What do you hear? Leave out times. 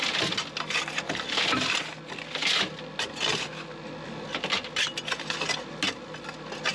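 Loose rock and gravel mucked by hand at the bottom of a mine shaft and loaded into a steel bucket: irregular clusters of clattering knocks and clinks, over a steady hum.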